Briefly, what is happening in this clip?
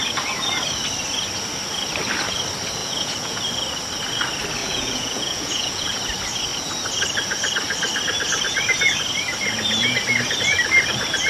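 Steady insect chorus, a shrill continuous sound in two high bands.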